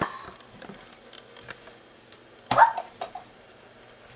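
Plastic surprise egg being pried apart by hand: light plastic clicks and handling, then a single sharp pop as the two halves snap open a bit over halfway through.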